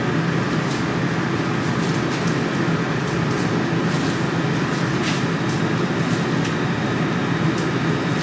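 Steady mechanical drone of running machinery, with a few faint steady hum tones. Faint scattered ticks of a knife against a cutting board as steak is trimmed.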